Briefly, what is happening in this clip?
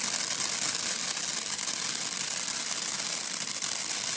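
Bare Knuckle Fighting fountain firework burning.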